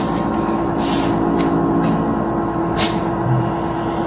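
Light clicks and rubbing of hands working on parts in a car's engine bay, over a steady low hum.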